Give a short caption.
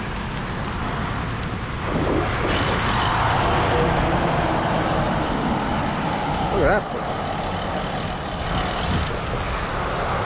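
Continuous wind rumble on the microphone of a bicycle-mounted camera while riding.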